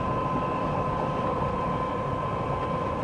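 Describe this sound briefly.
Electric metre-gauge train's traction motors whining.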